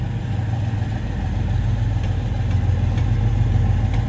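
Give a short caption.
2TE10L twin-section diesel locomotive's 10D100 two-stroke diesel engines running as it pulls a train past, a steady low drone that swells as the locomotive comes closest.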